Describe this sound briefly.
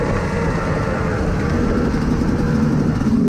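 Off-road vehicle engine running on a rough trail, its revs rising and falling with the throttle.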